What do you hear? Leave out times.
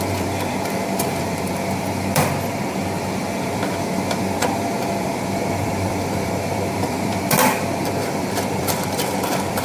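Metal clinks and clicks of screws and an Allen key against a stainless steel machine housing as the side screws are taken out.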